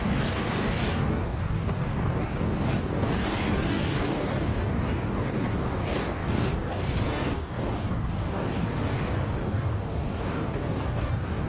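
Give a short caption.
Wind rushing over the microphone on a moving Suzuki DR650 RSE motorcycle, with its single-cylinder four-stroke engine running steadily at road speed underneath.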